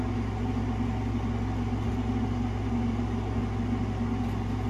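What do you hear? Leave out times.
Steady low mechanical hum of a room appliance.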